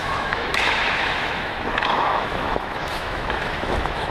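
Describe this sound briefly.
Hockey skates scraping and gliding on rink ice, heard from a camera worn by a skating player, with a rumble of motion on the microphone.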